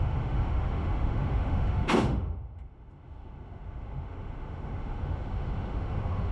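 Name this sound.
gunshot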